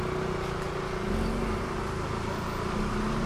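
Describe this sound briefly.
Street traffic.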